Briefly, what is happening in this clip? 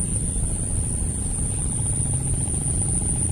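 A steady low rumble with a constant high-pitched insect drone over it.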